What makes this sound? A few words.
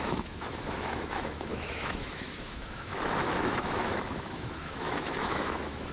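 skis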